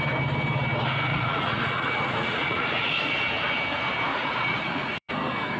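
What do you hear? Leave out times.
Handheld electric dust blower running steadily with a thin high whine over its rushing air, blowing dust out of a photocopier's board tray and body.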